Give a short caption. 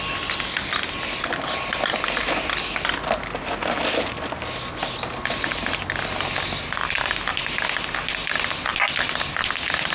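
Fat-capped aerosol spray paint can hissing in long, near-continuous bursts, with many fine clicks in the hiss.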